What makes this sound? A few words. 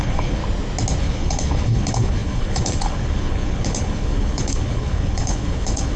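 computer mouse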